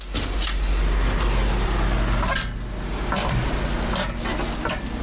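Meat frying on a Blackstone propane griddle: a steady sizzle with a low rumble underneath and a few short clicks.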